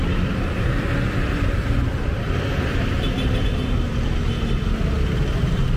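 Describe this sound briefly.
Busy street ambience: steady traffic rumble and crowd voices.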